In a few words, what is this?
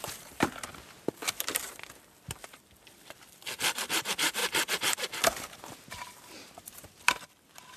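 hand saw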